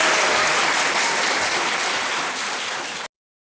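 Audience applauding, slowly fading, then cut off abruptly near the end.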